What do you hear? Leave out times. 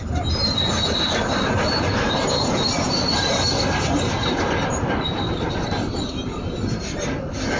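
Shantui DH17C2 tracked bulldozer working, its diesel engine running under load while the steel tracks squeal and clank. The noise stays loud and steady, easing briefly a few times.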